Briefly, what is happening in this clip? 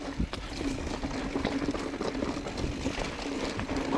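Mountain bike running down a rough, technical trail: tyre noise and wind on the microphone, broken by frequent knocks and rattles of the bike over rocks and roots, over a steady hum.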